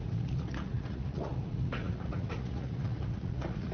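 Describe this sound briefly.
A metal spoon clicking and scraping in a ceramic bowl of thick pumpkin porridge.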